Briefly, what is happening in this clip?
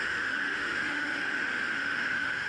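Dirt bike engine pulling along a dirt track.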